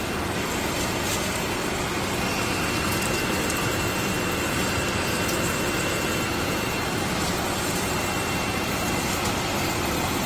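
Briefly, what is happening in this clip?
Stovetop pressure cooker under pressure, hissing steam steadily.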